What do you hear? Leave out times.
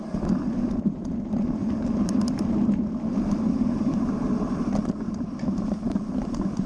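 Mountain bike descending a rough dirt trail at speed: a continuous rush of wind and tyre noise, with many knocks and rattles as the bike goes over roots and stones.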